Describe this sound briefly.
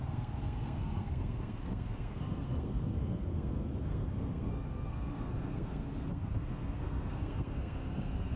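Motorcycle engine running under way with wind rushing over the microphone.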